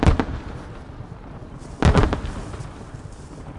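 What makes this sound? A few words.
fireworks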